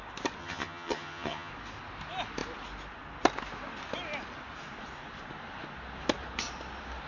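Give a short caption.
Doubles tennis rally: irregular sharp pops of racquets striking the ball and the ball bouncing on the hard court.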